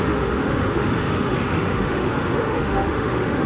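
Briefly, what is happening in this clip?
Steady rush of river water flowing over rocks.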